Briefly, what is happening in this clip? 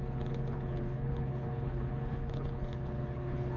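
Hitachi ZX48U mini excavator's engine running steadily with a constant whine over its hum as the boom and bucket move.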